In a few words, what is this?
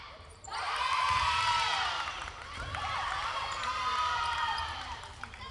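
basketball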